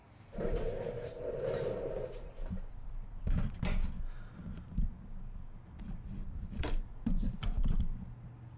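Camera handling noise as the camera is moved and set up: rustling, then a series of sharp knocks and thumps, the loudest about three and a half and seven and a half seconds in.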